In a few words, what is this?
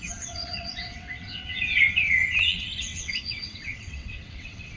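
songbird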